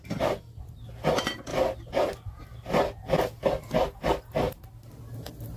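A run of short knocks and clatters, two or three a second, from a metal cooking pot and its lid being set on a wood-fire stove and firewood being pushed in under it; the knocking stops about four and a half seconds in.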